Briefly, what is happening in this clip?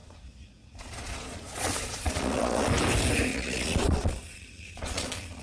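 Mountain bike rolling past on a dirt trail: a rushing tyre noise builds up.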